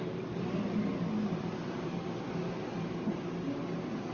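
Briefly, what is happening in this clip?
John Deere excavator's diesel engine running steadily.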